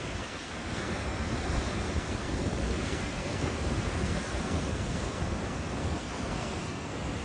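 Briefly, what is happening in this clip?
Sea surf breaking and washing over the rocks below the pier.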